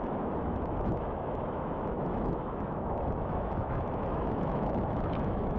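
Loud, steady rush of whitewater rapids around a kayak, with the water and air buffeting the camera's microphone.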